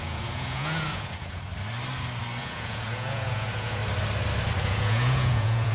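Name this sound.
snowmobile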